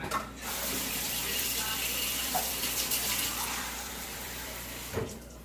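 Kitchen faucet running warm water into a cup. The flow starts about half a second in and stops near the end with a knock.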